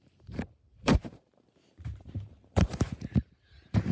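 Knocks and thumps from a handheld phone being moved and bumped, with low rumbling handling noise between them; the loudest knock comes about a second in, and a quick cluster of knocks follows near the end.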